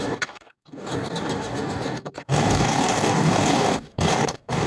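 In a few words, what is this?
sewing machine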